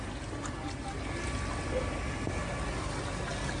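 Steady low rush of floodwater seeping through an old river levee, with one short click about two and a half seconds in.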